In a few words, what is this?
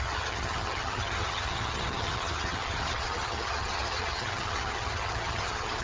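background noise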